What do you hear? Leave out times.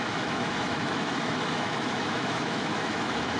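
Steady rumble of idling trucks and road traffic.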